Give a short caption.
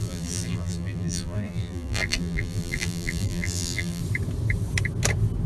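Low, steady road and tyre rumble heard inside the cabin of a 2012 Nissan Leaf electric car as it drives through a roundabout.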